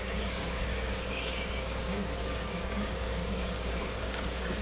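A steady low hum with faint scattered small sounds, and one short click near the end.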